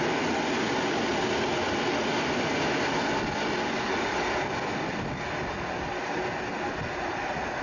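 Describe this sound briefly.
EN57FPS electric multiple unit pulling in along the platform: wheels on rail and a steady whine.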